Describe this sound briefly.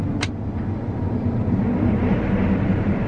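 A John Deere S-series combine running as its corn head feeds into standing corn.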